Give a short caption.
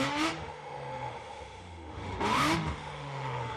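Aston Martin Rapide S V12 through a Fi Exhaust valvetronic cat-back system, revved from idle in about nine quick throttle blips. Each rev rises sharply and falls back to idle.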